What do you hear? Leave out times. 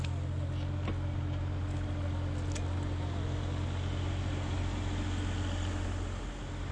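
Kubota KX040-4 mini excavator's three-cylinder diesel engine running steadily under hydraulic load.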